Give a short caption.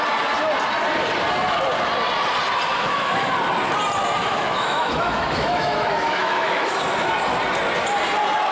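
A basketball dribbled and bounced on an indoor court during play, over steady, overlapping chatter and calls from players and spectators, echoing in a large sports hall.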